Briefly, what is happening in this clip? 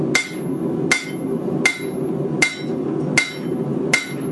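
Hammer blows on a round steel bar laid across a hot steel block on an anvil, driving the bar in to form the groove of a bottom swage.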